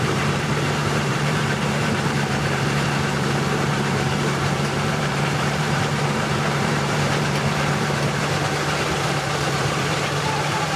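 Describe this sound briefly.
Feucht OB Future II fallen-fruit harvester running steadily as it sweeps up fallen apples.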